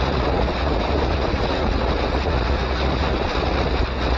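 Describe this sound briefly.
Loud, steady wind rush on the microphone of a bike-mounted action camera, from riding downhill at about 30 mph.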